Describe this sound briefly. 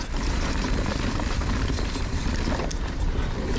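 Mountain bike ridden fast down a dirt forest trail, heard from an on-bike or helmet camera: wind rumbling on the microphone, tyres on dirt and the chain and bike rattling in quick knocks over bumps.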